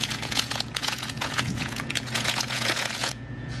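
Plastic wrapper of a Twizzlers licorice package crinkling as it is handled and turned over in the hand, stopping a little after three seconds in.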